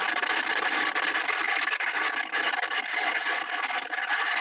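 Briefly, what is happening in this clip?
Wind rushing through an open car window at speed, heard inside the cabin.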